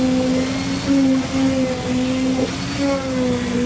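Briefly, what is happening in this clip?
Handheld electric concrete vibrator's motor whining steadily, its pitch sagging briefly now and then as the shaft works in the freshly pumped concrete.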